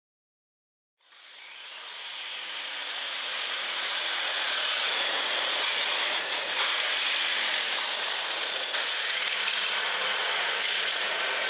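Handheld angle grinder running against a church bell, machining and cleaning the metal around the repaired crack. It starts after about a second and a half of silence, swells in and holds steady, with high whining tones that slide in pitch over the grinding noise.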